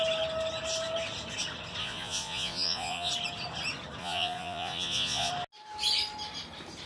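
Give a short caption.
Caged Java sparrows calling.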